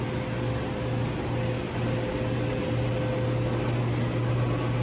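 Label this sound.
machinery hum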